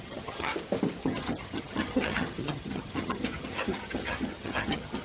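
A dog panting and sniffing in quick, irregular breaths while it searches for a target odor, starting about half a second in and running on.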